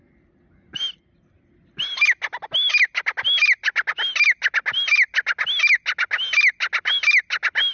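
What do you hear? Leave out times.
Grey francolin calling: two short single notes.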